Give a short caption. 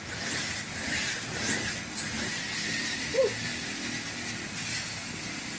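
People eating gupchup (pani puri).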